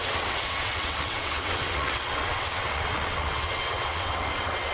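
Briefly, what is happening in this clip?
Four Rolls-Royce Trent 500 turbofans of an Airbus A340-500 spooling up to takeoff thrust.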